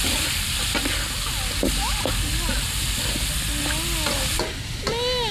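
Pork and cucumber stir-frying in a hot pan, a steady sizzle with occasional sharp clicks as the food is stirred. The sizzle falls away about four and a half seconds in.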